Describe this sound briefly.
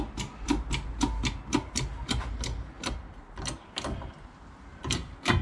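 Hand-pumped hydraulic shop press being worked to force a seized rear lower suspension bush out of a hub carrier.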